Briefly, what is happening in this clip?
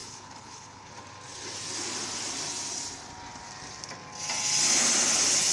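Vertical form-fill-seal packing machine for 1 kg powdered fertilizer running through its bagging cycle.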